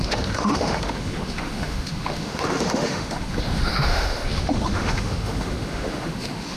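A canoe being paddled: paddle strokes splashing in the water, with scattered short knocks against the hull. The sound breaks off abruptly near the end.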